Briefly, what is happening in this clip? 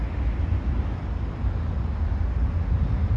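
Wind buffeting a phone microphone outdoors.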